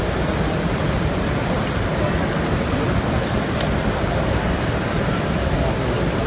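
Steady background hubbub of a busy exhibition hall: many visitors' voices blended into an even rumble.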